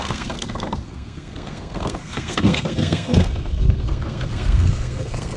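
Low, uneven thumps and rustling of gear being handled aboard a fishing kayak, with faint water sounds. The thumps come in from about two and a half seconds in.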